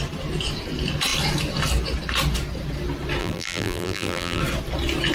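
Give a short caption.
Close-miked eating by hand: wet chewing and lip smacking of chicken and rice, with many sharp irregular clicks and small taps throughout.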